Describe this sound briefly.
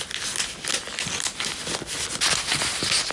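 Paper and card being handled while packing an order: rustling, creasing and sliding of sheets.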